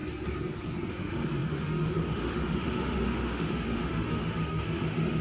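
Engine of a tugboat pushing a sand barge in to berth: a low steady rumble, with a hum that grows louder about one and a half seconds in.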